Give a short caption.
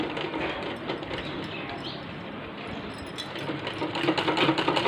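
Domestic sewing machine stitching a t-shirt sleeve seam.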